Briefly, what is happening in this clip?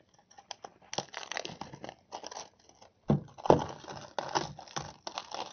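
Clear plastic shrinkwrap being picked at, torn and peeled off a sealed Betamax cassette's sleeve.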